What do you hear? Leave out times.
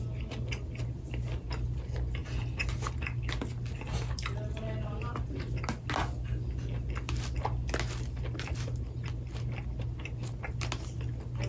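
Close-up eating sounds: a person chewing mouthfuls of beef and holy-basil stir-fry with rice, with small clicks and scrapes of a metal spoon and plastic fork in a plastic container.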